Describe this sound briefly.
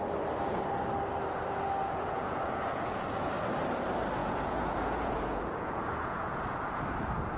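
Road traffic: heavy lorries and cars passing at speed, the engine and tyre noise swelling and fading several times as each vehicle goes by.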